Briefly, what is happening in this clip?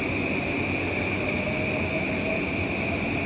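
Electric commuter train running.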